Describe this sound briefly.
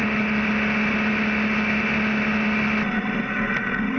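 BMW F650 GS motorcycle engine running steadily under way on a gravel road, heard from a camera mounted low beside the front wheel.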